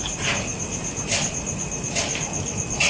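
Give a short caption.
Crickets trilling in a steady, high, rapidly pulsing tone.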